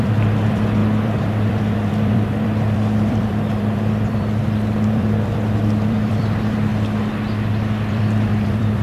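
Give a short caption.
Tank landing ship LST-4002 Shimokita's diesel engines running steadily under way.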